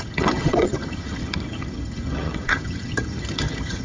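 Clear plastic tackle box being handled and opened: sharp plastic clicks and knocks from its snap latches and lid, a quick cluster in the first second, then a single click a little under three seconds in.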